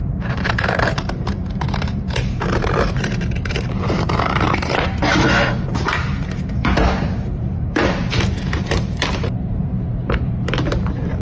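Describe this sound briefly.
Adhesive vinyl decal sheets and clear transfer tape being peeled, rubbed and handled: a run of irregular rustling, scraping and crinkling strokes with short pauses between them.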